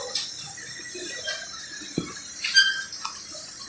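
Scattered light metallic clicks and clinks from stainless steel chair parts and tools being handled during assembly, the loudest about two and a half seconds in with a brief ring.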